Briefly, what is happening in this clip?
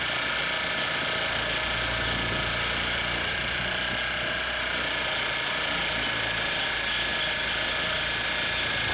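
Radio-controlled helicopter's motor and rotor heard from a camera on board the helicopter, a loud, steady mechanical whine with several fixed tones in flight.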